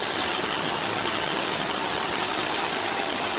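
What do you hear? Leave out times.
Model cab-forward steam locomotive running along its track: a steady mechanical whir and clatter of its motor, gearing and wheels on the rails.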